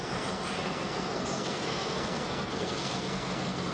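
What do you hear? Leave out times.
Passenger train rolling past close by, with the EMD F9 diesel locomotive's engine running and a steady low hum over the rumble of the wheels.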